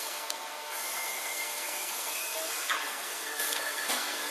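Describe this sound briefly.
Pneumatic blind-rivet pullers setting rivets in an aluminium wing skin.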